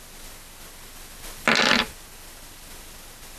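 Dice rolled onto a table: one short rattling clatter about a second in, lasting under half a second.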